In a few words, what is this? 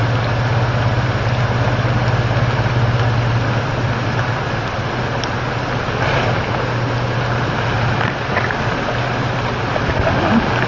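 car engine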